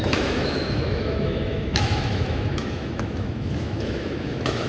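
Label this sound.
badminton racket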